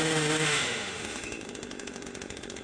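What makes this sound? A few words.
brush cutter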